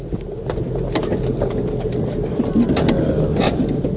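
Side-by-side UTV engine idling steadily, with scattered short clicks and knocks on top.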